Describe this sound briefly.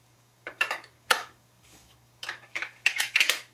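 Scattered clicks and clatters of hands swapping the batteries in a Coil Master 521 Plus Tab ohm reader and fitting its plastic battery cover.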